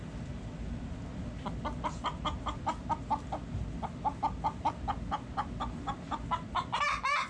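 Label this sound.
chicken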